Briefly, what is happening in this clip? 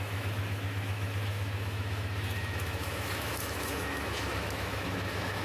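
A train passing.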